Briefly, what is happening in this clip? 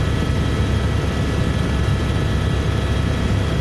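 Eurocopter AS350B3 Ecureuil helicopter in cruise flight, heard from inside the cabin: the main rotor and single turboshaft engine make a loud, steady, heavy rumble, with faint steady whining tones above it.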